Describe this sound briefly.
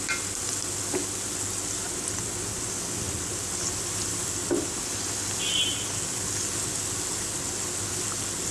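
Potato-and-noodle fingers deep-frying in a wok of hot oil: a steady sizzle of bubbling oil, with a few sharp clicks as a spatula turns them.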